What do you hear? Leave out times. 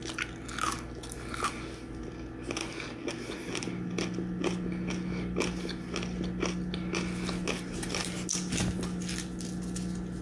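A person chewing candy with the mouth closed, close to the microphone: irregular crunches and mouth clicks.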